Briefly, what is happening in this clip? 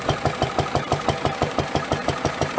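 1945 Lister D single-cylinder stationary engine running steadily, its firing beats coming at an even rhythm, while belt-driving a dynamo under the load of lit lamps.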